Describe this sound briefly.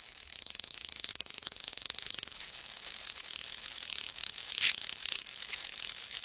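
Metal coins on dry ice squealing and chattering as the sublimating carbon dioxide beneath them makes them vibrate against the ice. The sound is a shrill, steady high tone over a dense rattle.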